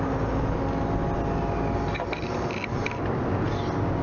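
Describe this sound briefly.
Caterpillar C7 diesel engine of a truck running and driving the hydraulic system while the outriggers and knuckleboom crane are worked from the control levers.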